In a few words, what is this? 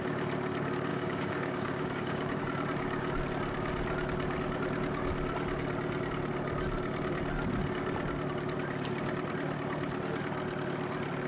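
outboard motor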